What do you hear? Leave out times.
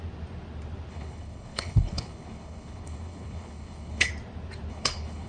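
Sharp clicks and taps of plastic cosmetic tubes and caps being handled, a dozen or so at irregular intervals, over a low steady hum.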